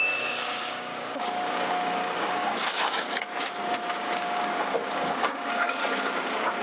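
Eastonmade 12-22 commercial log splitter driving its box wedge through a round of northern red oak: a sharp crack at the start, then repeated cracking and splintering as the wood splits apart, over a steady machine hum.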